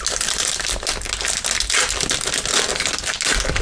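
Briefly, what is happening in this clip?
A 1990/91 Pro Set trading-card pack's foil-lined paper wrapper being torn open and crumpled by hand: dense, irregular crinkling and tearing with sharp crackles all through.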